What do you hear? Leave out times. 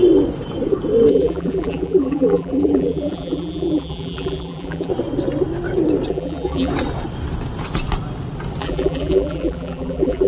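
Domestic pigeons cooing over and over, several birds overlapping in low, rolling coos, with a few sharp clicks among them.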